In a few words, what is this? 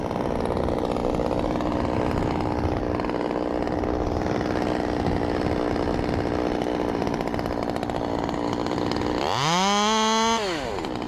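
chainsaw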